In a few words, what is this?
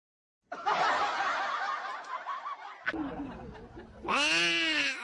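laughter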